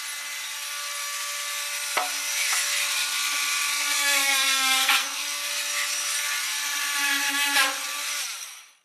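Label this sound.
drill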